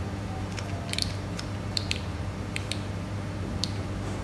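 Scattered small sharp plastic clicks, about eight in all, from a syringe being handled on a DTF printer's print-head ink damper, over a steady low hum.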